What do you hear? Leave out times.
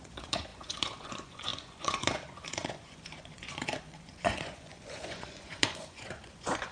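Border collie chewing and crunching crumbly pieces of birthday cake: a run of faint, irregular crunches and bites.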